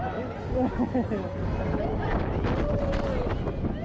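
Wind buffeting the microphone of a camera riding a spinning fairground thrill ride, with indistinct voices from riders rising and falling over it.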